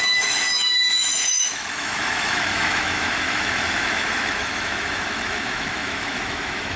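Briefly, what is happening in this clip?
Diesel multiple unit's wheels squealing in several bouts of high-pitched shrieking as it runs over curved junction pointwork, over a steady rolling rumble.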